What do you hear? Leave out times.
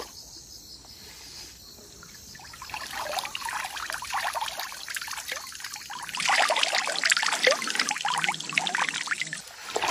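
Pond water splashing and trickling as a shrimp trap is pulled up out of the water and drains, along with sloshing from legs in waders wading through the shallow pond.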